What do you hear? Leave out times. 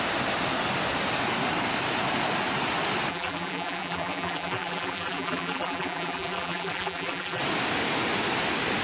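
Steady, even rushing noise with nothing standing out of it.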